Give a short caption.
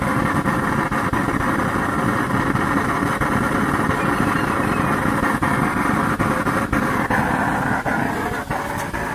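Home-built waste-oil drip stove burning used engine oil, its flame and electric blower fan running with a steady rushing noise.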